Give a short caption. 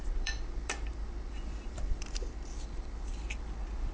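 A few light clicks and taps of paint tubes and a paintbrush being handled at a plastic paint palette, over a steady low hum.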